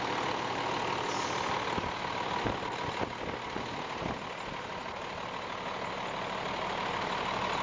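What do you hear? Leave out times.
A 2007 International 9200i's Cummins ISM diesel engine idling steadily.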